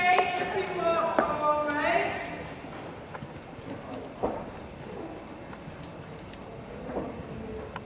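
Horse's hoofbeats on a soft indoor arena surface, faint, with a few sharper knocks scattered through. For the first two seconds or so a person's voice calls out over them.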